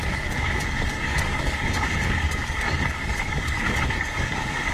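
Dog sled moving over a snowy trail: a steady rumble and hiss from the sled, with faint scattered ticks.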